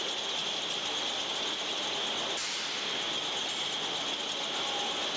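Pilfer-proof cap making machine running: a loud, steady mechanical whirr with a high whine on top.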